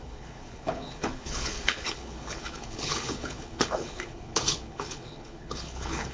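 Spatula stirring mutton curry in an aluminium pot: irregular scrapes and knocks of the spatula against the metal, over a low steady hum.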